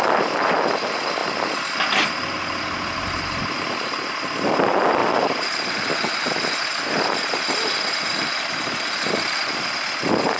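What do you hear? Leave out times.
Heavy construction equipment engine running at a work site, with irregular short bursts of noise from shovel and fill work.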